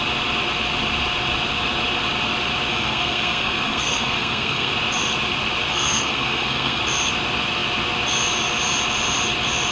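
Tool and cutter grinder running steadily while a carbide boring bar is sharpened. Short high-pitched grinding passes start about three and a half seconds in, about one a second, and run almost back to back near the end.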